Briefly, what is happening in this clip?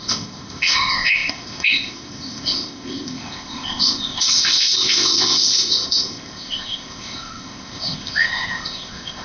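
Background birds chirping.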